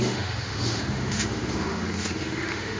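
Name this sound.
vehicle engine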